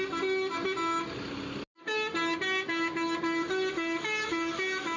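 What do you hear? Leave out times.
Indonesian bus 'telolet' horn, a set of multi-tone air horns, playing a tune of quick stepped notes.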